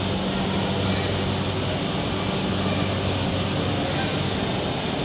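Steady electrical hum of a Namo Bharat rapid rail train standing at the platform, a low hum with a thin high whine above it and the murmur of the station around it.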